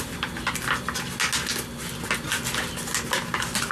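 Wrapping paper being folded and crinkled by hand around an ice cream sandwich: a run of small, irregular crackles and rustles, a few of them sharper.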